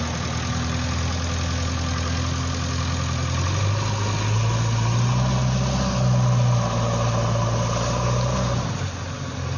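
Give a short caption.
JCB backhoe loader's diesel engine running under working load, its pitch rising and falling several times as the loader is worked.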